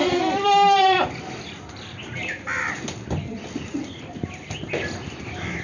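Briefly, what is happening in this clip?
Sirohi goats bleating.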